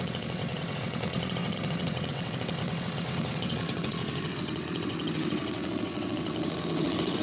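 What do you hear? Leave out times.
Maruyama BigM KC26 26cc two-stroke brush cutter engine running with the cutting head spinning. It idles.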